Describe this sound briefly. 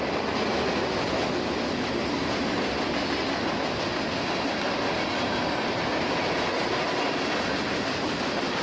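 Freight train of ballast hopper cars rolling past at close range: a steady rumble of steel wheels on rail, with wheels clicking over the rail joints.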